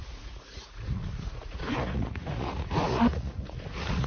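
Long dry grass rustling and swishing against clothing and the camera as a person crawls through it, in uneven swishes that grow louder about a second in.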